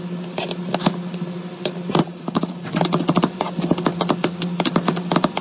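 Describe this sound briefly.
Typing on a keyboard: quick, irregular key clicks.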